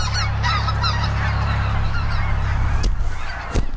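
A quad (ATV) engine running with a steady low drone in a nearby field, fading after about three seconds, under many short high chirping calls. Two sharp knocks come near the end.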